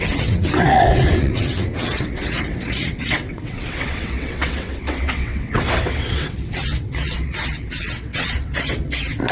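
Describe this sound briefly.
Aerosol can of clear lacquer spraying in short, quick hisses, one after another, in three runs with pauses between.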